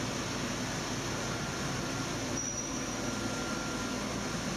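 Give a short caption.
Single facer corrugator line running: a steady, even machine noise, with a faint high whine that comes and goes.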